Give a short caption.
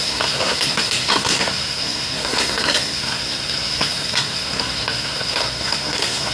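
Whitetail buck rubbing and thrashing his antlers against a sapling and branches: irregular clicking, scraping and snapping of wood in short clusters, with leaf rustle. This is a pre-rut antler rub, the buck marking the sapling as a sign-post for other deer.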